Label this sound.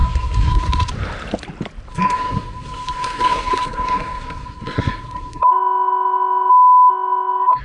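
censor bleep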